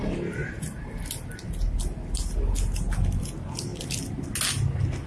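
Vinyl cutting-sticker sheet being handled and peeled by hand: a scatter of faint, sharp crackles and ticks, thickest in the second half.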